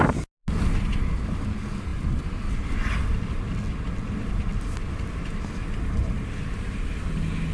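Car driving at road speed: a steady low rumble of tyres and engine with wind buffeting the microphone. The sound cuts out completely for a moment about half a second in, then carries on.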